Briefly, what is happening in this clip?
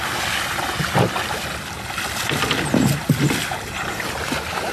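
Splashing of a person wading through shallow lake water.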